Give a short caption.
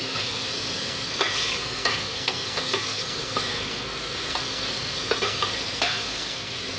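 Pork cubes sizzling as they fry in melted butter in a stainless steel pot. A metal spoon stirs them throughout, scraping and clicking against the pot's bottom and sides.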